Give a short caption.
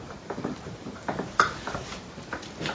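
Corgi puppy gnawing a chew bone: faint, irregular clicks and crunches of teeth on the bone, scattered throughout.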